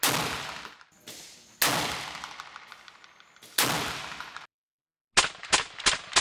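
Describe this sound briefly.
Paratus .308 semi-automatic rifle with a suppressor, firing.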